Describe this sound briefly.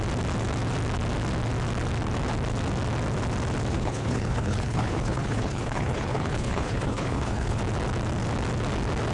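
Harley-Davidson Sportster Seventy-Two's 1200 cc V-twin running steadily at cruising speed, its exhaust pipes loud, with heavy wind noise on the microphone.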